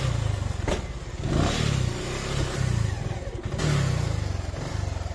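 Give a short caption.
Motorcycle engine running under throttle over a rough, rocky trail, its pitch rising and falling several times as the rider opens and closes the throttle.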